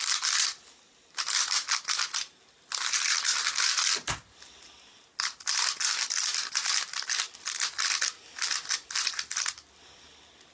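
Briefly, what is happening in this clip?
A GuoGuan Yuexiao Pro 3x3 speed cube being turned fast.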